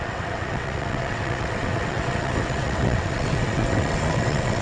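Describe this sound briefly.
BNSF diesel locomotive and train passing close by: engine noise and the clatter of wheels on rails build up, peak with a thin whine as the locomotive goes past.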